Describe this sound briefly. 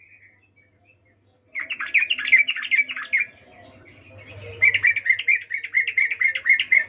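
Female yellow-vented bulbul (trucukan) calling in its breeding-season 'ngecuplik' call.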